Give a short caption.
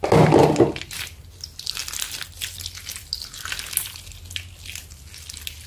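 Slime being squeezed, pressed and pulled apart by hand, a mix of many slimes including foam-bead slime: irregular crackling, crunching and sticky tearing sounds in uneven bursts.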